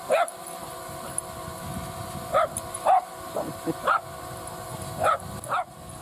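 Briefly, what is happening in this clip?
Small dog barking sharply at a low-hovering quadcopter drone, about nine barks in quick runs of two or three. Under the barks, the drone's propellers give a steady whine.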